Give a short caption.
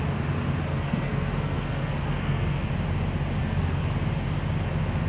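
Steady low hum of an idling diesel engine with an even hiss over it, unchanging throughout.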